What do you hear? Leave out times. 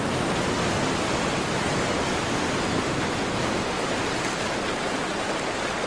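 Sea surf washing on a pebble beach as a steady rush.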